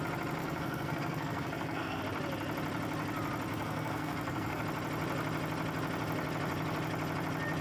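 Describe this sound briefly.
Motorboat engine running steadily at an even pitch, with no change in speed.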